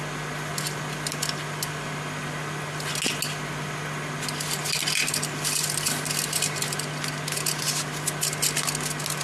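Light clicks and ticks of a steel watch buckle and leather strap being handled and fastened around a wrist, a few sharper clicks about halfway and a run of small ones near the end, over a steady low hum.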